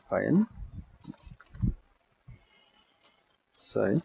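A voice speaking briefly in the first half second and again just before the end, with a few faint clicks in the quiet stretch between.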